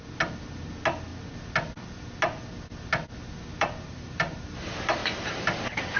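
Old wooden-cased wall clock ticking steadily and quietly, about three ticks every two seconds, starting just after a moment of silence.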